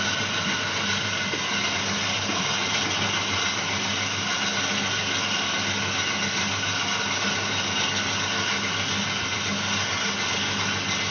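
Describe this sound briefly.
Steady mechanical running noise from a machine, holding several steady tones.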